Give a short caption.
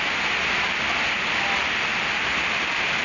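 Heavy rain falling steadily as a dense, even hiss, heard from under a corrugated metal shed roof.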